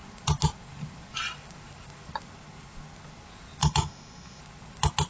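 Three pairs of sharp clicks, about a second and then three seconds apart, each pair a computer button pressed and released, as when clicking through presentation slides.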